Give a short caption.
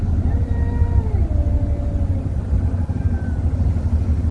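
Two domestic cats yowling at each other in a fight standoff.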